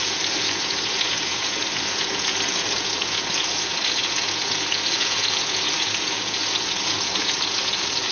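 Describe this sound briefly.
Masala-marinated chicken pieces frying in hot oil in a pan: a steady sizzle and crackle.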